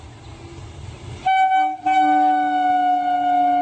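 Electric multiple unit local train's horn: a short blast about one and a half seconds in, then a long steady blast from about two seconds, over the low rumble of the approaching train.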